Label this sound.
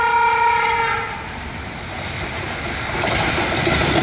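train horn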